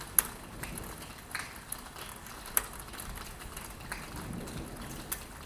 Vila de Gràcia, Barcelona, Barcelona, España - RAIN03112014BCN 03
Raw recording of rain.
Barcelona, Barcelona, Spain, 3 November 2014